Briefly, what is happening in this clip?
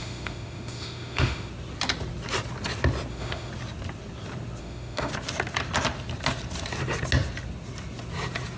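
Handling noise: scattered clicks and taps as power cords, a plastic wire connector and a black transformer box are moved about.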